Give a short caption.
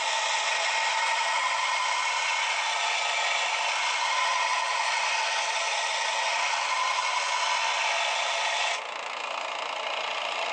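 Small bench belt sander running with a steel drawknife blade held against its abrasive belt, a steady hiss of grinding.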